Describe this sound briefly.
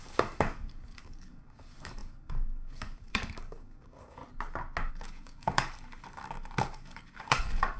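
Crinkling and tearing of packaging as a hobby box of trading cards is unwrapped and opened by hand, with irregular clicks and scrapes of cardboard being handled.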